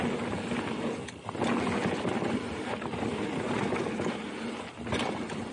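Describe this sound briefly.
Mountain bike riding fast down a dirt trail: a steady rumble of tyres and rattling bike.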